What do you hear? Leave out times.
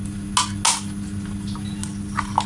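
Small clicks and ticks of a hand screwdriver driving a screw into a plastic car door handle housing.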